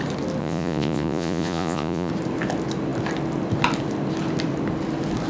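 Silicone spatula working thick softened cream cheese and sugar around a glass bowl: soft squishing and scraping with light ticks of the spatula on the glass, one sharper tick about three and a half seconds in. The batter is being mixed until the sugar dissolves.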